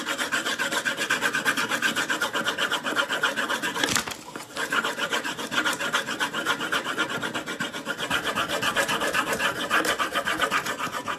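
Rapid back-and-forth scribbling on paper while colouring in, several strokes a second, with a brief pause about four seconds in.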